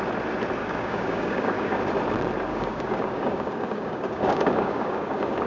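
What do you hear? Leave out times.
Steady engine and tyre noise heard inside the cabin of a moving vehicle.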